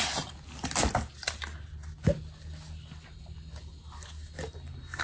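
Cardboard packaging being handled and opened, with rustling and scraping as a toothbrush case is slid out of its box. One sharp knock a little under two and a half seconds in is the loudest sound, with quieter handling noises after it.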